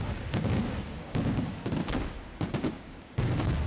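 Aerial fireworks shells bursting close overhead: a rapid, irregular series of loud bangs and booms, a few a second, each followed by low rumbling. The loudest bang comes just before the end.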